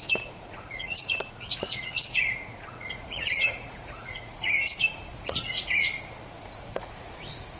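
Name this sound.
bird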